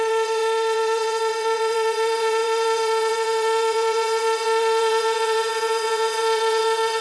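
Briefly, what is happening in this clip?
Sterling M-10 dual-tone (8/16-port) outdoor warning siren sounding its steady alert signal at full speed, holding two tones an octave apart without rising or falling.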